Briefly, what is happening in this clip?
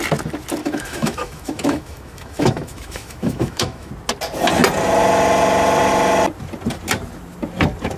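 Metal clanks and knocks from tools and parts being handled on a car's gearbox and clutch housing.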